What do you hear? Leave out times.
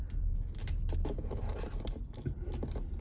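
Costume jewellery (metal bangles, chains and beads) clinking and rattling in irregular light clicks as hands draw a necklace out of a tangled pile and pick through it, over a steady low hum.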